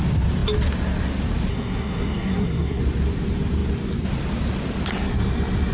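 Low rumble of a departing Embraer E175 twin-jet airliner receding into the distance, under a steady high insect drone with chirps repeating about every half second. Two short clicks, one about half a second in and one about four and a half seconds in.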